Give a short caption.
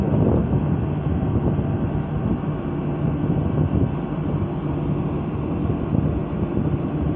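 Steady rumble of a vehicle in motion heard from on board: engine and road noise.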